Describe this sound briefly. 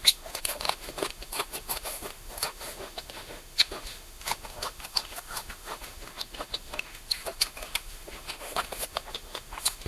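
Close-miked eating: a person chewing and crunching braised bamboo shoots with steady wet mouth clicks.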